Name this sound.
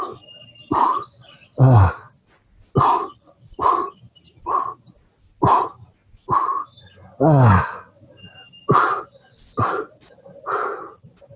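breathing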